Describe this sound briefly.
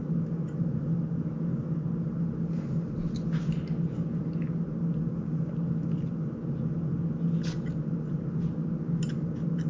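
Scattered light clicks and taps of a GEPRC CineLog 35 cinewhoop drone's plastic frame, ducts and small screws being handled and worked on by hand, over a steady low hum.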